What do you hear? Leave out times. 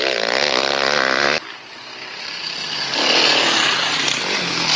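Enduro dirt bike engine revving hard as the bike passes close, its pitch rising and falling with the throttle.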